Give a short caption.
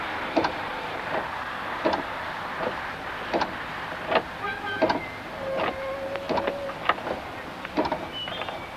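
A car heard from inside its cabin: a steady low running noise with scattered light clicks and knocks.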